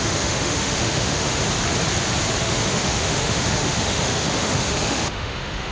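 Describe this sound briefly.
Rushing floodwater of a creek and waterfall swollen with snowmelt and heavy rain: a steady noise of water.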